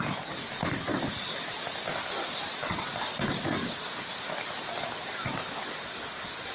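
Aerial fireworks going off: a series of sharp bangs at uneven intervals, the loudest about a second, a second and a half and three seconds in, each with a short echo behind it.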